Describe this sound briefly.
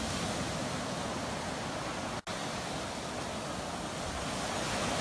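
Surf breaking and washing up a sandy beach, a steady rush of water that swells and ebbs with each incoming wave.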